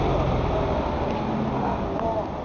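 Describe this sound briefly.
A motorcycle engine idling steadily, with voices talking over it.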